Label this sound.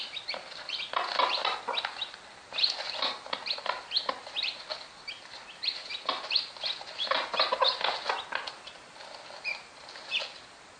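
hen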